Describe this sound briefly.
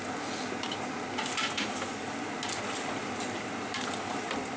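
Metal spatula stirring vegetables in a large steel cooking pot, with scattered clinks and scrapes against the pot over a steady background hum.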